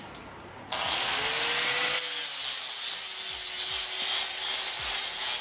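Angle grinder fitted with a zirconia flap disc switching on about a second in, its motor whine rising as it spins up. The whine dips a little, and a steady abrasive hiss follows as the disc grinds and cleans up the cast-iron anvil.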